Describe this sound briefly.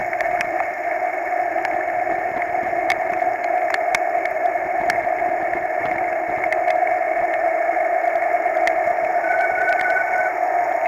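Heavy rain and the rush of riding through it, muffled and boomy inside the camera's case.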